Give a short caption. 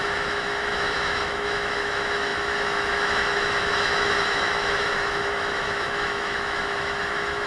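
Suzuki Let's 4 scooter's small four-stroke single-cylinder engine running at a steady cruise, with a constant drone over a rush of wind and road noise.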